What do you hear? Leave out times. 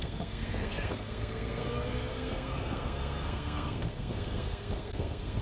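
KTM 890 Adventure's parallel-twin engine pulling under acceleration.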